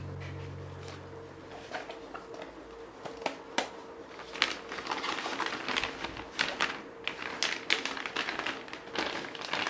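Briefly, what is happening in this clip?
Hands rummaging through a wicker storage basket, crinkling plastic sleeves and paper and knocking items lightly against each other as they are moved, in irregular rustles and small clicks.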